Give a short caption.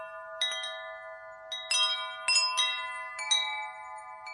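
Wind chimes ringing in irregular strikes, each tone sustaining and overlapping the next.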